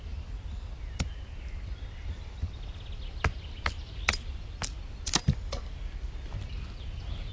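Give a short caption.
Thin kindling sticks being split with a blade: about a dozen sharp, short cracks and knocks of wood at irregular intervals, bunched in the first two-thirds, over a faint steady outdoor background.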